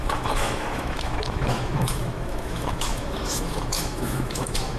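Close-miked eating: a person bites and chews pieces of a stuffed bun dipped in chili sauce, with irregular wet mouth clicks and smacks.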